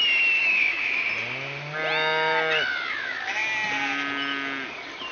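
Farm animal calls: a long, low, cow-like moo about a second in, then a higher sheep-like bleat. A high bell-like ringing comes first.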